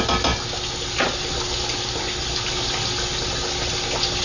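Fish fillets deep-frying in hot oil in a stainless pot: a steady bubbling sizzle. There are a few light clicks in the first second or so.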